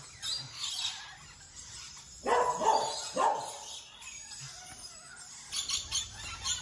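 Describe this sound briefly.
A flock of rainbow lorikeets screeching and chattering over one another in continuous high-pitched calls.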